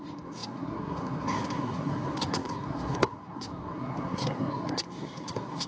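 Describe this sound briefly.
Tennis racket striking the ball on three serves.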